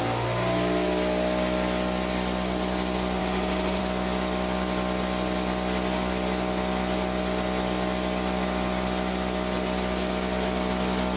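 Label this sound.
cotton candy machine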